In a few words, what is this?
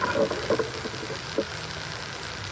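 speech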